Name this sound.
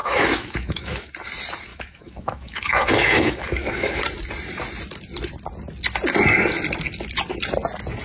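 noodle slurping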